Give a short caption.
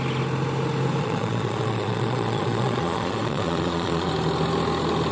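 Deutz-Fahr Agrolux 50 tractor's diesel engine running steadily under load as it pulls a rear implement through a flooded, muddy paddy field.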